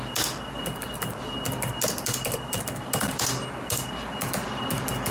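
Typing on a keyboard: irregular key clicks, a few at a time with short pauses, over a faint steady hum.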